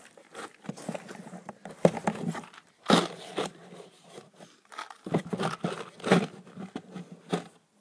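Irregular rustling and scraping with sharp clicks, in bursts, right next to the phone's microphone as a cardboard box is moved up against it.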